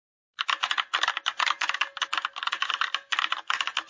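Typing on a computer keyboard: a quick run of key clicks that begins about half a second in, with a few short pauses.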